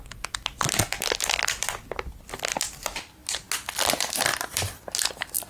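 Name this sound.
plastic bag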